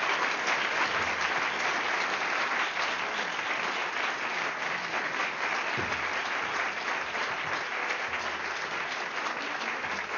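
A large seated audience applauding steadily after a lecture ends.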